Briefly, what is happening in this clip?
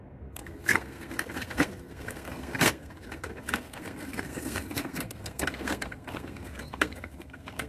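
Homemade tracked robot's electric drive motors whirring as its cleated tracks clatter over wooden beams, with a rapid run of clicks and several sharper knocks as it climbs.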